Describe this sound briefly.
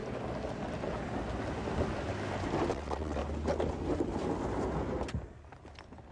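Heavy wind buffeting the microphone in open desert.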